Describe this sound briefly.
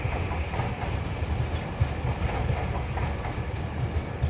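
A passenger train running past on steel rails.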